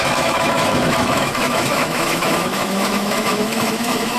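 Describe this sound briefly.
Commercial blender blending a green fruit drink.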